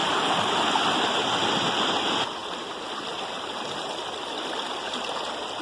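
Shallow river rushing over and between rocks: a steady noise of white water. About two and a half seconds in it drops suddenly to a softer flow.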